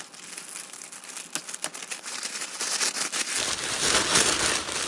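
Tissue paper rustling and crinkling as hands unfold it, a dense run of small crackles that grows louder about four seconds in.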